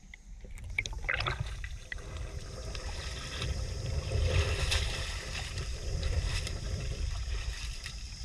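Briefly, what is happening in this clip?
Sea water sloshing and lapping around shore rocks, with a steady low rumble and hiss, broken by a few sharp knocks and bumps.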